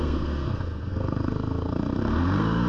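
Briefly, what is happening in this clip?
Sport ATV engine running along a dirt trail.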